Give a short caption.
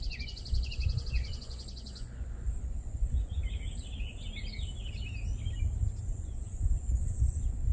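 Outdoor ambience of songbirds chirping and singing in short phrases.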